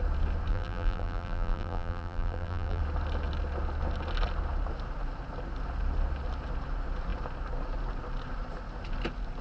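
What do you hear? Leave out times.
Toyota Tundra driving slowly on a gravel dirt track, heard from inside the cab: steady tyre and road noise over a low engine hum.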